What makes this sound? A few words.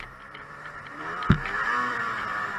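snowmobile engine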